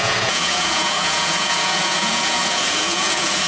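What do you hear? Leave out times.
A heat gun blowing steadily, heating foil-wrapped wood to steam it for bending.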